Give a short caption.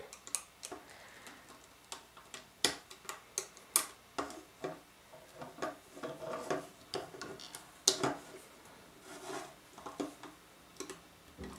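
Rubber bands being worked off the plastic pegs of a Rainbow Loom with a metal crochet hook.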